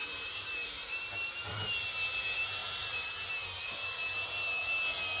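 Angle grinder with a sanding disc running, its motor giving a steady high whine that wavers slightly under load, while the disc rubs and scours across weathered wooden deck boards to sand them bare.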